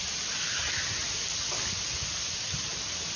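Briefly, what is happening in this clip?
Steady outdoor hiss with a gusting low rumble, like wind buffeting the microphone.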